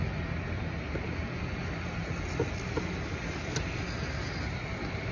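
Model train running along the layout track: a steady low rumble of wheels and motor, with a few faint clicks around the middle.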